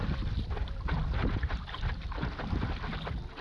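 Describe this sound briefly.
Water splashing and rushing around a stand-up paddleboard moving across open sea, with wind buffeting the microphone.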